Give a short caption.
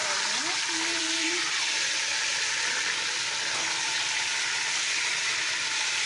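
Chicken pieces frying in hot oil in a deep pot, a steady sizzle, with a wooden spoon stirring and turning them now and then.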